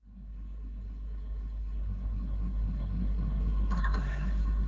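A steady low machine rumble with a constant hum, fading in from silence over the first second or two and then holding steady.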